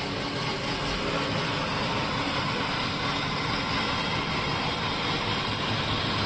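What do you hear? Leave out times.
A large vertical band saw runs steadily while a pine plank is fed through its blade and sawn lengthwise, giving a continuous even noise of the blade cutting wood.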